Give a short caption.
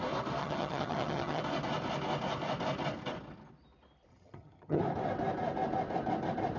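Fiat 500's 499 cc two-cylinder engine being cranked over by its starter, worked by the pull lever between the front seats.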